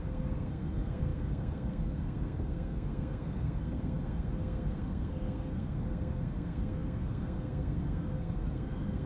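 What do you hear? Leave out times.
Steady jet airliner cabin noise: a constant low rush of engines and airflow with a faint steady hum above it.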